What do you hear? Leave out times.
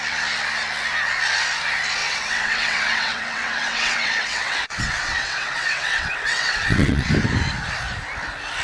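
Canada geese honking a few times, in short calls.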